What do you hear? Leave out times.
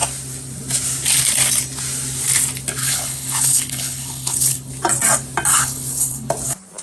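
A steel spoon scrapes roasted vermicelli out of a stainless steel kadai onto a steel plate: repeated scrapes and metal-on-metal clinks with the dry rustle of the vermicelli sliding.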